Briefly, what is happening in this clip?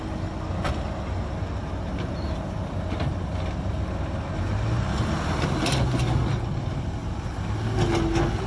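Heavy diesel earthmoving machinery running steadily under a low rumble, with a thin whine that wavers up and down and scattered knocks.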